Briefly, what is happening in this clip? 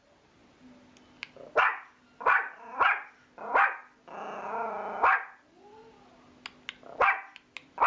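Yorkshire Terrier barking repeatedly in short, sharp barks, with a few longer, drawn-out barks among them.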